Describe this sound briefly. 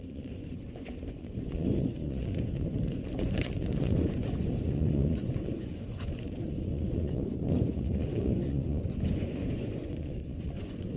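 A mountain bike ridden fast down a dirt downhill trail: steady rumble and rattle from the tyres and frame over the ground, with scattered knocks over bumps and wind on the microphone.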